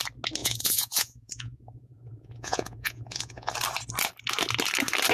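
Foil Digimon Card Game booster pack wrapper crinkling and tearing as it is opened by hand. Sparse crackles at first, growing denser and louder from about two and a half seconds in.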